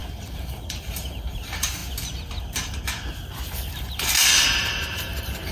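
Black wire pen panels being handled: faint clicks and rattles, then one sharp metallic clank with a brief ring about four seconds in.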